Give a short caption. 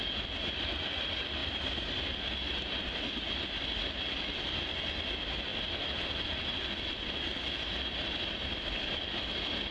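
Loaded freight train's hopper cars rolling past at close range: a steady rumble of wheels on rail, with a constant high-pitched ring over it.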